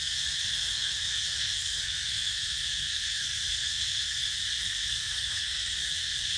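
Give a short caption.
Steady chorus of insects: a constant high-pitched buzzing drone.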